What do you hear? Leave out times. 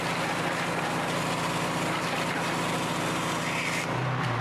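Pressure washer running while a Mud Sucker on its lance sucks a slurry of water, sludge, sand and gravel out of a bucket: a steady rushing hiss over the machine's hum.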